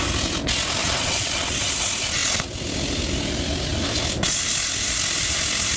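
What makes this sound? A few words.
metal cutter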